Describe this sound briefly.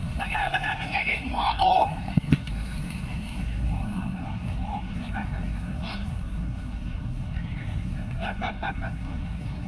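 Footballers' shouts and calls during play, scattered short bursts of voices over a steady low rumble, with a couple of sharp knocks.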